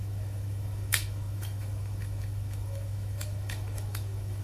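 Small sharp clicks of a tape measure being handled and worked on by hand: one louder click about a second in, then a few lighter ticks, over a steady low hum.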